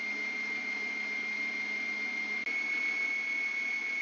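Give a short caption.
Electric stand mixer running steadily as it beats butter and sugar, a high even whine over the motor hum.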